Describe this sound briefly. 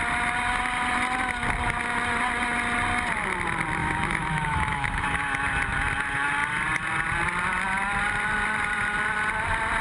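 Iame X30 125cc two-stroke kart engine at racing speed, heard onboard.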